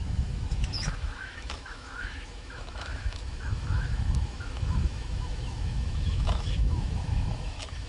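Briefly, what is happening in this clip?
Two impala rams sparring.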